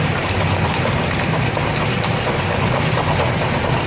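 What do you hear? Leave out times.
Wire whisk beating ghee and powdered sugar in a glass bowl: a steady run of quick scraping and light clicking of the wires against the glass as the mixture is creamed smooth.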